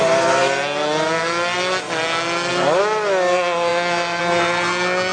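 Two-stroke underbone racing motorcycles at high revs, several engine notes gliding up and down as the bikes accelerate and back off through the corners. About three seconds in, one engine revs sharply up and drops back.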